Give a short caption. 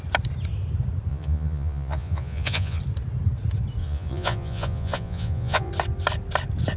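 Knife chopping garlic cloves on a wooden cutting board: a few scattered knocks.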